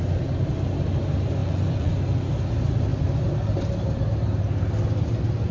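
Steady low engine rumble and road noise, heard from inside a moving vehicle.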